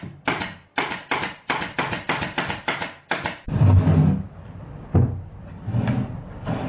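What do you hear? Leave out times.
Pneumatic brad nailer firing into plywood.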